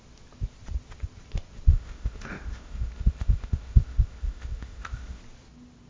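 A makeup brush and fingertips tapping and brushing right at the microphone: irregular soft low thumps, several a second, dying away near the end.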